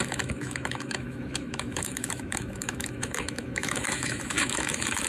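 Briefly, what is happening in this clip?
Plastic Oreo cookie package crinkling and crackling as its resealable film is peeled open.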